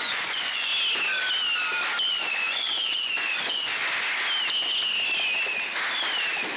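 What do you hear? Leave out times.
Fireworks and firecrackers going off together: a loud, continuous crackle of pops and bangs.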